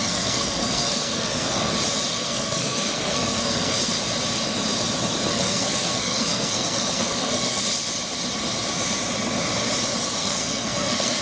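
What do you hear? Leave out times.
Turbine helicopter parked and running at ground idle: a steady rushing engine noise with a high, unbroken turbine whine, while it is being refuelled.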